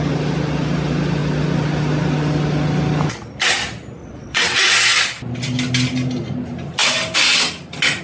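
A small motor hums steadily and cuts off about three and a half seconds in, followed by half a dozen short, hissing bursts of noise.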